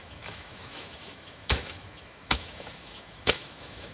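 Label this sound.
machete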